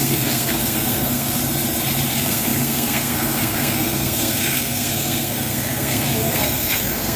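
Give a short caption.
A steady low machine hum, like an engine or transformer running.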